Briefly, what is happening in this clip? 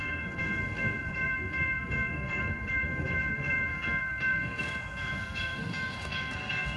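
Grade-crossing warning bell ringing steadily over the low rumble of a diesel freight locomotive approaching the crossing.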